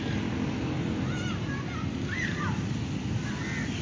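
Outdoor ambience dominated by a steady wind rumble on the microphone, with a few short, high, wavering calls in the middle, likely from children playing further off.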